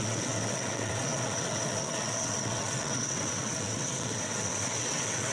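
Turboprop engines of C-130 Hercules transport aircraft taxiing, a steady drone with a low hum and a high whine. The whine cuts off suddenly near the end.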